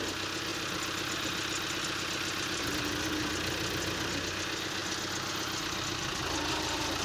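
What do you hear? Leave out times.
Diesel tractor engine working under load in deep mud, its pitch rising and falling as it revs.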